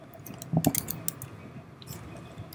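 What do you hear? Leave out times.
Keystrokes on a computer keyboard.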